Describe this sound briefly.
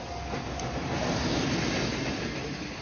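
Japanese level-crossing warning bell ringing in a steady repeating ding.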